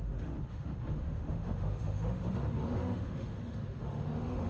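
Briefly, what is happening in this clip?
Diesel engine of a dump truck running while driving, heard from inside the cab, its loudness swelling and easing a few times.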